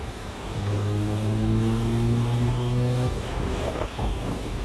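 Car engine pulling under acceleration inside the cabin, over a steady rush of road noise. Its hum rises slightly in pitch, then drops away about three seconds in.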